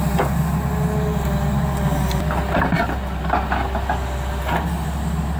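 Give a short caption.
Tata Hitachi excavator's diesel engine running steadily as its bucket digs into earth.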